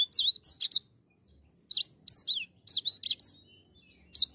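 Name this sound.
finch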